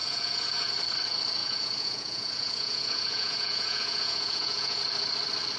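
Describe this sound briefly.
Scroll saw running at low speed, its number 2 jeweler's blade cutting through a coin (a quarter) clamped in a wooden jig.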